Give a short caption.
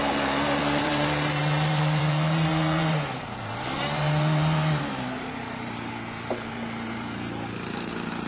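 Radio-control aerobatic model airplane's engine being throttled.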